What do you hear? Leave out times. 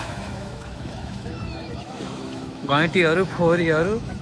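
Beach ambience: wind on the microphone and small waves washing on the shore, with a murmur of distant voices.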